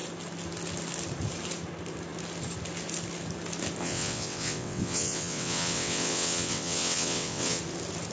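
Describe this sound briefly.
Clear polythene packaging bag crinkling and rustling as it is cut open with scissors and a folded garment pulled out of it, with irregular sharp crackles.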